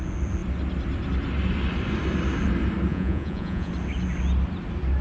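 Steady low outdoor rumble, swelling to a louder hiss about two to three seconds in, with a few faint short high chirps near the start and about four seconds in.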